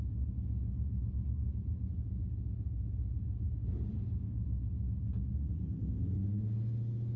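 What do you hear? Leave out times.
Supercharged Coyote 5.0 V8 of a 1979 Ford Fairmont drag car on low boost, heard from inside the cabin. It idles steadily on the line.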